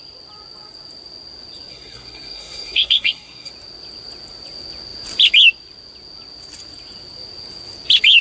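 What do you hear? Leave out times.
Caged female red-whiskered bulbul calling.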